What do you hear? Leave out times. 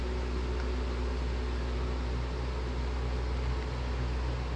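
Steady low hum with an even hiss of room background.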